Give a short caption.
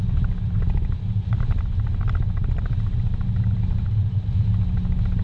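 Steady low rumble of a car's engine and tyres heard from inside the cabin while driving on a highway, with a constant low hum and a few faint ticks.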